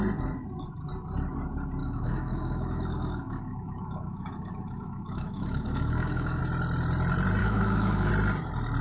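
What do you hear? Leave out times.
JCB 3DX backhoe loader's diesel engine running and revving up and down as it works its front loader bucket through a load of soil.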